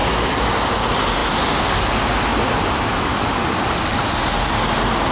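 Steady rushing of a brook running high and fast with floodwater.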